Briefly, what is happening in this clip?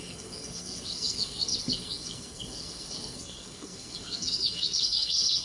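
Songbirds singing.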